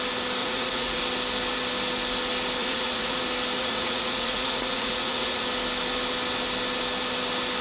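Quick 861DW hot air rework station blowing on a small surface-mount fuse on a logic board: a steady airy hiss with a steady tone under it, the airflow stopping near the end.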